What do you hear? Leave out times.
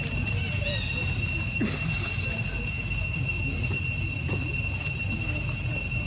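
A steady, high-pitched insect chorus over a low rumble.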